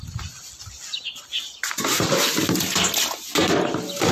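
Rustling and knocking handling noise, loudest in two stretches in the second half, as a bundle of freshly picked cassava leaves is set down at an outdoor sink; a low rumble of wind or handling on the phone microphone at first.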